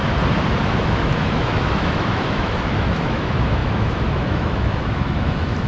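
Steady outdoor wind noise with a constant low, fluttering rumble on the microphone, mixed with the wash of ocean surf.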